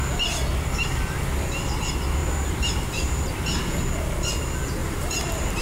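Birds chirping: many short, high chirps come several times a second, with a thin, steady high note that breaks off and returns. Beneath them runs a faint low rumble.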